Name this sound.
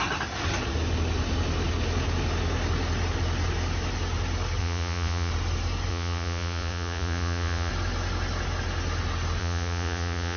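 diesel truck engine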